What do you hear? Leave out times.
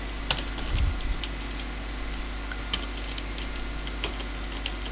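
Typing on a computer keyboard: faint, irregular keystrokes.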